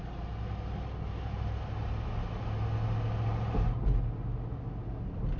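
Road and engine noise heard from inside a vehicle's cab while driving through a concrete tunnel: a steady low hum under a hiss of tyres. There is a low bump about three and a half seconds in, after which the hiss eases.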